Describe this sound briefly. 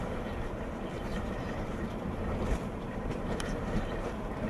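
Seatruck Pace ro-ro freight ferry passing on the river: a steady low rumbling, rushing noise with small swells in loudness and no distinct engine tone.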